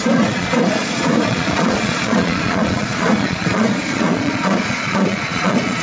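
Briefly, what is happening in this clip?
Small saddle-tank steam locomotive working a train of coaches.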